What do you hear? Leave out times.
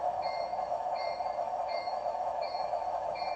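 S-gauge Flyer Chief Baldwin diesel switcher running on the layout, its steady running noise slowly growing louder. Over it.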